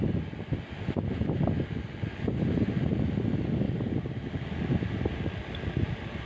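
Loud, uneven low rumble of moving air buffeting the microphone, as from a fan's draught, with a couple of faint clicks from the adjustable wrench handled against the brass ball valve.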